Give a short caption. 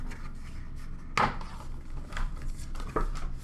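Plastic wrapping being torn and crinkled off a cardboard hobby box of hockey cards, with rubbing and a few sharp knocks as the box is handled and set down.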